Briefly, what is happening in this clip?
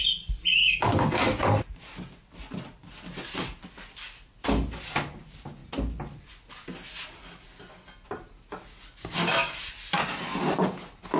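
Irregular knocks, thuds and scrapes of a baker handling dough: a metal dough scraper cutting and scraping dough pieces on a weighing scale and a floured work bench.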